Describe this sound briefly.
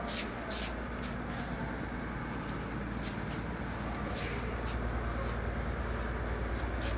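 Houseboat's engine running as a steady low hum, with a few short soft rustles over it.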